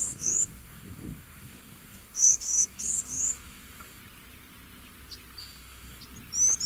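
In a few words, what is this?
songbird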